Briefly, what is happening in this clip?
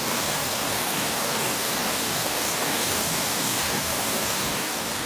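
Small mountain waterfall rushing steadily over rocks, a constant hiss of falling water.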